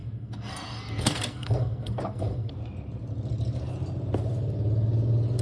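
Aluminium-framed glass storm door being pushed against a heavy cardboard box blocking it, rattling in its frame with several clicks and knocks as it jams, over a steady low hum.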